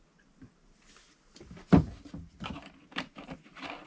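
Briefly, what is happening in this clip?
Handling noises at a plastic chainsaw body and fuel bottle on a wooden table.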